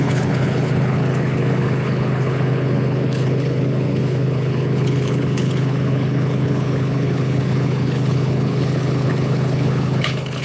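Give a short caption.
Toro 22-inch all-wheel-drive Recycler push mower's engine running steadily under load while cutting grass, with a few sharp cracks from the cutting deck.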